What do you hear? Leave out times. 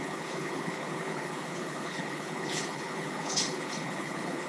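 Scattered light clicks and taps of utensils and containers being handled at a kitchen counter during food preparation, spaced irregularly over a steady background hiss with a faint hum.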